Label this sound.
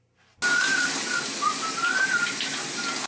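shower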